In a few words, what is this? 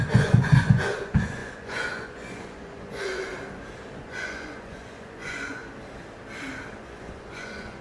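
footsteps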